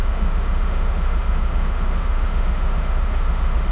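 Motor coach's diesel engine idling with a steady low rumble, heard from inside the coach's cabin.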